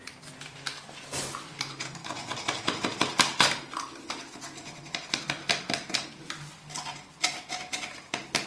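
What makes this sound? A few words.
utility knife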